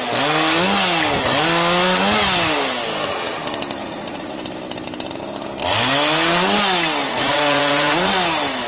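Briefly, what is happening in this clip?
Husqvarna two-stroke chainsaw, held fixed in a bench stand, cutting branches pushed into its chain.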